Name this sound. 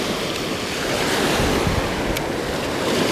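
ocean surf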